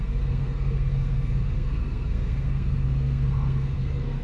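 Cummins L9 straight-six diesel of an Alexander Dennis Enviro500 MMC double-decker bus running steadily on the move, a loud, even low drone heard from the rear seats near the engine.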